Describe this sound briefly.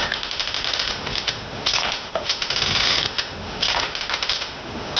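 Lego double-action pistol's plastic mechanism clicking and clattering, shot after shot, as it is worked and fired: many sharp clicks, irregular and often in quick clusters.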